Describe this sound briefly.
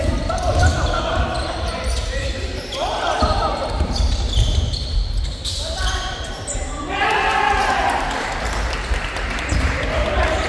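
Sounds of a basketball game in a large gym hall: a basketball bouncing on the wooden floor, mixed with players' and onlookers' voices that echo around the hall.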